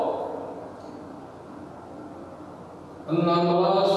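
A man's voice trails off, leaving a quiet, steady room hum for about two seconds. A little past three seconds in, his voice starts again, drawn out.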